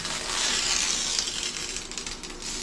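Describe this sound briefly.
Painter's masking tape being peeled off a freshly painted ceiling.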